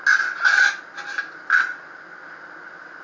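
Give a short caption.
Chicken gravy for biryani simmering in a pot.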